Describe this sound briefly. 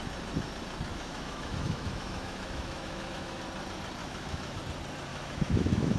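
Ford Transit Custom van's diesel engine idling steadily, with gusts of wind buffeting the microphone.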